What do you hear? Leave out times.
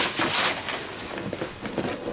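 Cardboard box and packing being handled and moved.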